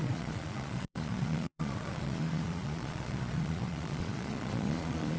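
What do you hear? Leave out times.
Cars and motorbikes driving through floodwater: engines running over a steady noisy wash, with a low engine hum throughout.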